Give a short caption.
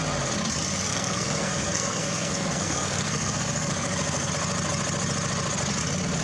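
Briggs & Stratton 24 hp V-twin lawn tractor engine running loudly, its speed wavering up and down, now that fuel reaches the carburetor through a replacement fuel pump.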